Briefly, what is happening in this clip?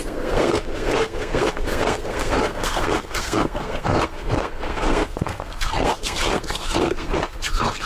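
Biting and chewing a block of frozen shaved ice soaked in passion fruit juice: a dense, continuous run of crisp ice crunches.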